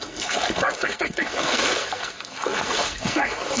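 Pond water splashing and sloshing in irregular bursts as a person wades out of the shallows and climbs onto the bank.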